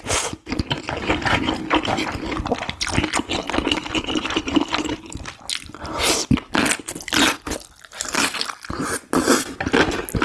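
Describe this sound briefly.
Close-miked eating of jjajang ramyun noodles with beef topping.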